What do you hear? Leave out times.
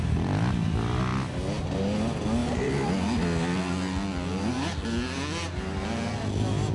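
Several small youth dirt bikes revving as they ride past one after another, their engine pitches overlapping and rising and falling as the riders work the throttle over a bump.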